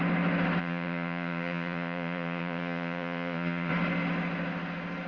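Fire engine's ladder being raised: a steady motor hum that swells up and then slowly fades away.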